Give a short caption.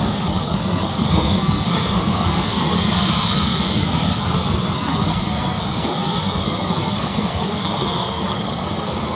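Steady rushing noise of a choppy sea.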